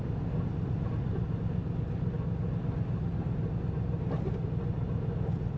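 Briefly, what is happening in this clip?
Steady low rumble of a vehicle driving over a plowed ice road, heard from inside the cab: engine and tyres on ice and packed snow.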